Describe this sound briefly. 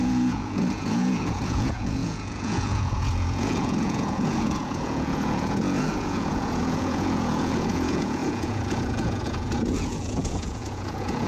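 A motor vehicle's engine running and revving.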